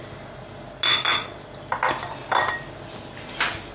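Kitchen bowls clinking and being set down on a stone countertop: two sharp clinks about a second in, then a few separate, softer knocks.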